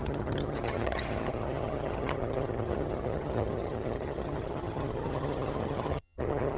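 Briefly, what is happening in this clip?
Motorcycle ridden at low city speed: a steady engine hum under heavy wind rush on the microphone.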